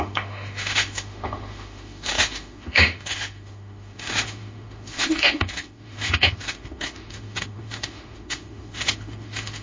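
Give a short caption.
Hand work on raw vegetables: irregular scrapes and clicks of turnips being peeled and carrots being cut.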